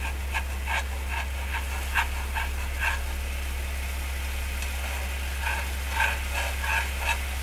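Blue sugar syrup simmering in a small nonstick frying pan over a gas flame while a wooden chopstick stirs it, heated to thicken into candy. Irregular small ticks, about three a second, come in two runs over a steady low hum.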